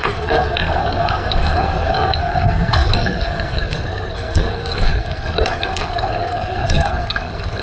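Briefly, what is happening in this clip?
Bicycle rattling, with many irregular sharp clicks over a steady low rumble.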